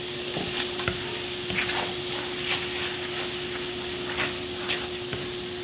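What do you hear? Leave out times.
Meatballs in sauce sizzling in a titanium-coated stainless steel frying pan as a spatula stirs them and scrapes the bottom, with short sharp scrapes and taps scattered through.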